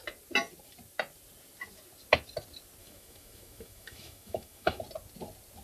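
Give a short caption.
Scattered, irregular clicks and knocks of objects being handled on a workbench.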